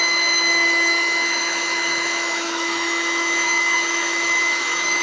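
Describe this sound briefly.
Small 12-volt DC electric air pump running steadily with a high whine as it inflates an air mattress.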